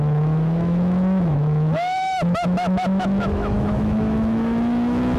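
BAC Mono's four-cylinder engine, mounted right behind the open cockpit, accelerating hard with its note climbing. A quick upshift through the sequential gearbox comes about a second in, the note climbs again, and another upshift comes near the end. Wind rushes over the open cockpit underneath.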